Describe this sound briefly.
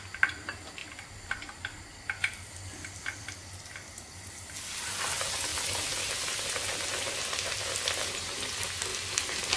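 Panko-breaded pork cutlet shallow-frying in hot oil in a frying pan: a dense sizzle with crackles.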